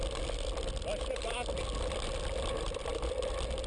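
Steady wind rumble on a helmet-camera microphone and mountain-bike riding noise on a dirt track, with a constant hum under it. A few short voice-like calls come about a second in.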